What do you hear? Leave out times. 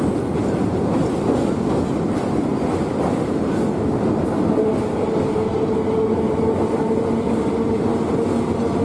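Local passenger train running over a steel truss bridge, heard from an open doorway: a steady, loud rumble of wheels on rail.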